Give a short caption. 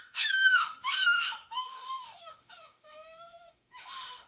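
Black Labrador puppy whining and crying.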